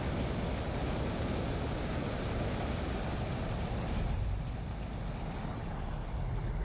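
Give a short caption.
Wind rushing over a bonnet-mounted camera's microphone while a car drives along, over a steady low engine and tyre rumble.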